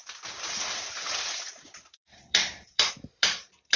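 A blade scraping on board or wall for about two seconds. After a short pause, sharp knocks start about halfway through and repeat about twice a second.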